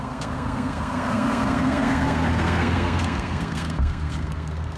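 A car passing on the street, its tyre and engine noise swelling to a peak about two seconds in and then fading away. A single short low thump follows just after.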